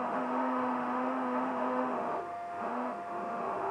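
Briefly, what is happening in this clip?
Off-road trophy truck's engine under throttle, heard from inside the cab, revving as the truck picks up speed.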